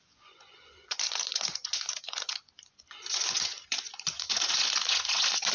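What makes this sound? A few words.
snack wrapper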